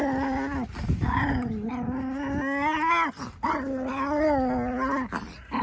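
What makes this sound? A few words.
dog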